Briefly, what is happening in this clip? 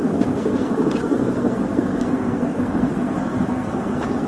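A train approaching in the distance.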